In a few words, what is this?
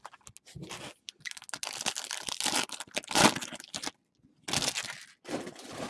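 card pack wrapper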